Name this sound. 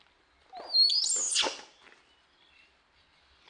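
monkey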